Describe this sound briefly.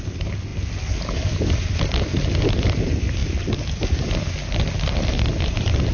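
Mountain bike rolling fast over a dirt trail covered in dry leaves: wind buffeting the microphone, with the tyres crackling through the leaves and scattered clicks and knocks as the bike goes over bumps.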